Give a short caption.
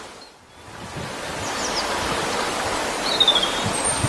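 Outdoor spring ambience.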